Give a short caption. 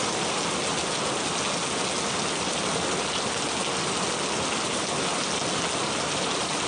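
Cauliflower kababs shallow-frying in hot oil in a pan: a steady sizzle with fine crackling.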